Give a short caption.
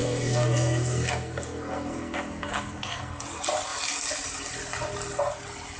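Minced chicken breast sizzling in a nonstick wok while a wooden spatula stirs and scrapes through it, with scattered sharp taps of the spatula on the pan.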